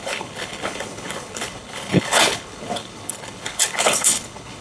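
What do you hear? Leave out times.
A small Phillips screw being backed out with a precision screwdriver: scattered light clicks and scrapes of the bit turning in the screw head.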